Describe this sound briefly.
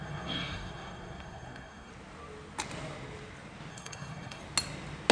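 Metal tools and engine parts clicking and clinking on an opened motorcycle cylinder head as it is dismantled: a few separate sharp clicks.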